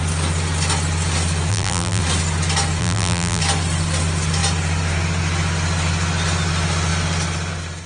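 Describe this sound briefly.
Tractor engine running steadily while driving a New Holland small square baler.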